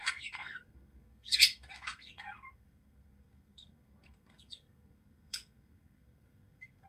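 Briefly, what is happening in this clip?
Budgerigar warbling and chattering in short, scratchy phrases between pauses.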